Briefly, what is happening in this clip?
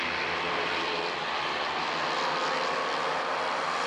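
Speedway motorcycles' single-cylinder engines racing at full throttle.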